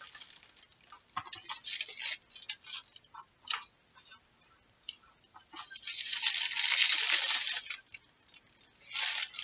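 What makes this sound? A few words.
paper tearing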